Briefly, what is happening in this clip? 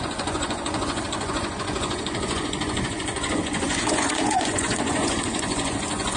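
Tractor diesel engine idling with a steady, fast rhythmic knock.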